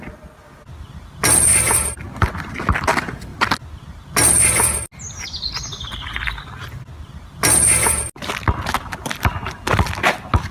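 Basketball bouncing on asphalt: a few single bounces, then dribbled at about three bounces a second near the end. A bird chirps briefly in the middle, and three short bursts of rushing noise break in.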